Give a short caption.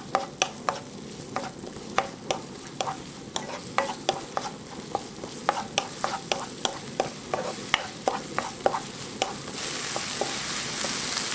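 Wooden spoon stirring and knocking against a pan while minced garlic and sliced green onion fry in chili oil, with a steady sizzle underneath.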